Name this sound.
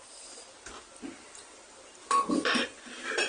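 serving spoon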